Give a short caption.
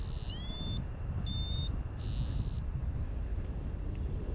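Wind rushing over the microphone in paragliding flight, steady throughout.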